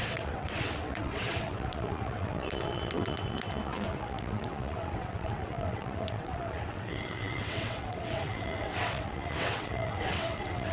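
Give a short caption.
Palm squirrel chewing wheat grains close to the microphone.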